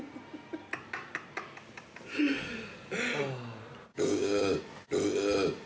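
Men laughing hard: a run of short chuckles, then, from about four seconds in, long laughs in bursts about once a second.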